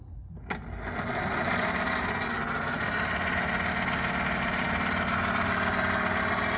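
Converted electric outboard, a 24-volt electric go-kart motor turning an old outboard's drive shaft and lower unit, clicks on about a second in, spins up within about a second and then runs steadily with a loud hum of several even tones. It sounds loud because the lower unit is running out of the water.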